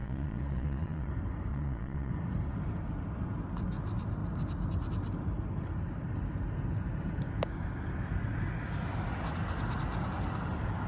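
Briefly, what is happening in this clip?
Steady road and engine rumble inside a moving car, with repeated short bouts of scratching as the coating is rubbed off a scratch-off lottery ticket.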